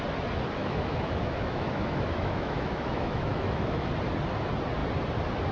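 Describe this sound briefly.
Fast-flowing river rushing over rocky cascades and small waterfalls, a steady, even sound of white water going at a fair old pace.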